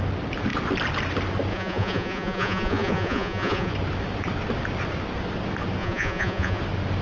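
River otters on a wooden boardwalk making scattered sharp clicks and taps as they scramble about, loudest in a cluster about two and a half seconds in and again in a few quick taps near the end. Under them runs a steady hiss with a low hum.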